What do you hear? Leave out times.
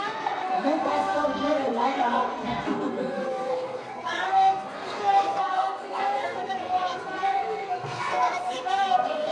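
Crowd of children chattering and shouting over one another, many voices at once, echoing in a large hall.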